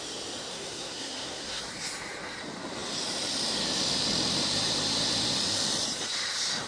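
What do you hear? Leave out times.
Hose-type pet dryer blowing a steady hiss of air onto a cat's fur.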